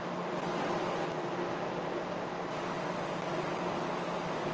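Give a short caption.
Resina NRK-400 inline spindle capping machine running at speed while capping plastic syrup bottles: a steady mechanical whir with a few constant hum tones, even throughout.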